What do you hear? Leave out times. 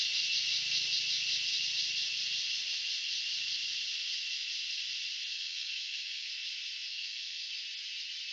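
Dense forest insect chorus, a loud high-pitched buzz with a fast pulsing, running without a break.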